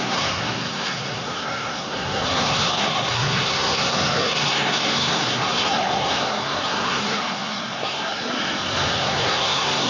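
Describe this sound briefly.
A Yamaha FZ-S motorcycle's single-cylinder engine revs up and drops back over and over as it is ridden through tight turns.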